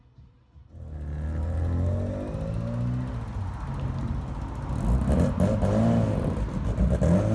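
Classic Mini's A-series four-cylinder engine pulling away, its note rising and falling several times as it revs and gets louder in the second half. The engine sound comes in about a second in.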